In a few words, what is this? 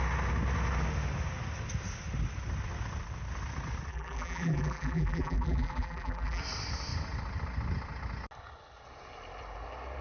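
truck engine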